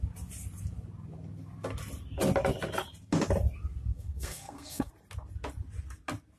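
Knocks, clatters and scrapes of an opened LED TV's panel and metal back chassis being handled and lifted, with the sharpest knock about four and a half seconds in.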